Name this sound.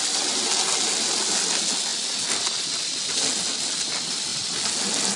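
spray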